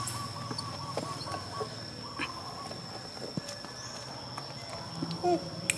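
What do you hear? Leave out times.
Outdoor ambience around macaques.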